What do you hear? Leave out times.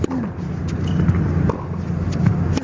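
Tennis rally on a hard court.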